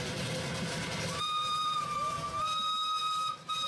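Miniature train's whistle blowing, starting about a second in with a long steady high note, then breaking into shorter toots near the end. Before it there is a steady rushing, rumbling running noise.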